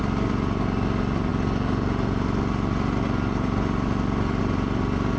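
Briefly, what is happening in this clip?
Snowblower's small gasoline engine running steadily under load while the blower throws snow.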